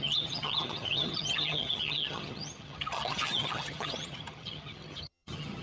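Small birds chirping rapidly over the paddy for the first two and a half seconds, then a cluster of sharp clicks and splashy knocks about three to four seconds in. After a short dropout there is a steady low rumble.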